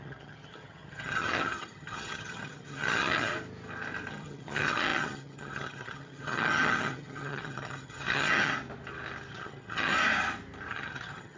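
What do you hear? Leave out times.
Kukri blade being sharpened by hand.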